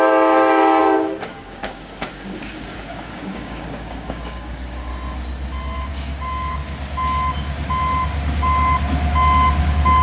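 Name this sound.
train horn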